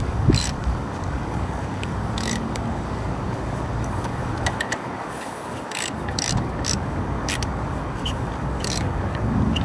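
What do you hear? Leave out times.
Hands pushing and twisting the rubber HT lead boots onto the towers of a new ignition coil pack, giving irregular small clicks and snaps with a low rubbing and scraping of rubber on plastic.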